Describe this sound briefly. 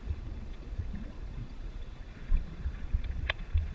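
Muffled underwater sound from a GoPro in its waterproof housing: irregular low thumps and rumbles of water moving against the housing, with a few faint sharp clicks.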